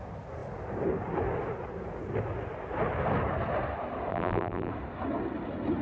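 Eurofighter Typhoon's twin EJ200 turbofans running in afterburner as the jet climbs away: a loud, deep jet rumble that swells about half a second in and stays loud.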